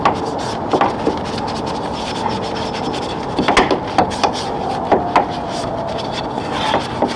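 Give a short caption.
Small bristle detail brush scrubbing soapy painted metal around a truck's hood latch: irregular scratchy strokes with many sharp clicks and ticks over a steady background hiss.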